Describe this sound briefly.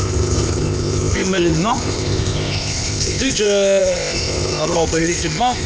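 Engine-driven irrigation pump running steadily, drawing fertilizer solution from a barrel through a suction hose. Intermittent voices sound over it.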